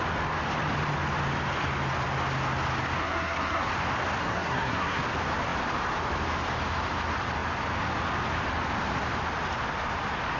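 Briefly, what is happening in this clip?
Steady jet roar of a Boeing 737-800 airliner on final approach.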